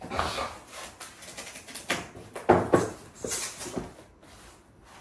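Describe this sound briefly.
Corrugated-cardboard cat scratcher pieces being handled, set down and slid across a wooden floor: a run of irregular scrapes and knocks.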